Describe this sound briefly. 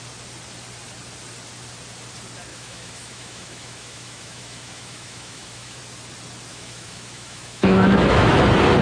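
Steady electrical hiss with a faint low hum.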